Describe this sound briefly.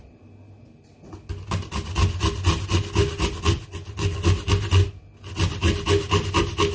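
A garlic clove being grated on a handheld metal grater braced on a wooden cutting board: runs of quick scraping strokes in about eight bursts, with short pauses between them.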